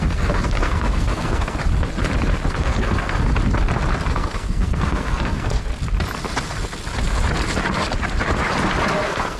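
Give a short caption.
Mountain bike descending a rocky dirt trail: tyres rolling and crunching over loose stones and roots, the bike clattering with many small knocks, over steady wind rumble on the microphone.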